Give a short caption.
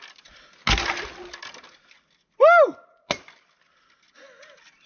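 Dead wood cracking and snapping as a fallen log and branches are cleared from a trail.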